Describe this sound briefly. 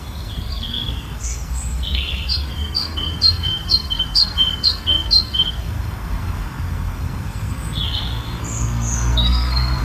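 Birdsong.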